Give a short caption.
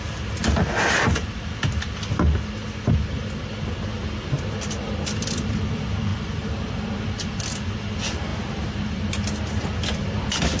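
Metal clicks and clinks of a ratchet and socket working on a car's transmission drain plug, in a few short clusters, over a steady low hum.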